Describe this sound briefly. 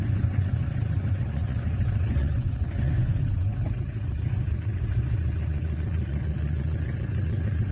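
Peugeot XD3 2.5-litre four-cylinder diesel engine heard from inside the cab of a Peugeot 404 pickup.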